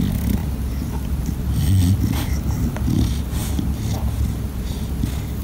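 Chow Chow gnawing on a chew: irregular wet chewing and crunching sounds, loudest about one and a half seconds in.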